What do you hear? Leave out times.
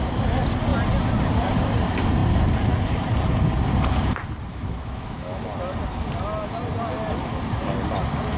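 Steady low outdoor rumble of wind and road traffic, with scattered distant voices talking.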